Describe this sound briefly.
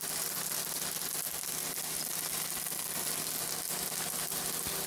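Pad thai noodles with chicken and shrimp sizzling in a hot nonstick pan, a steady crackle throughout.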